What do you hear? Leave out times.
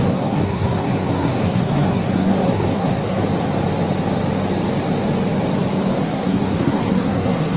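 Single-engine propeller airplane's engine and propeller droning steadily at an unchanging pitch, heard from inside the cockpit.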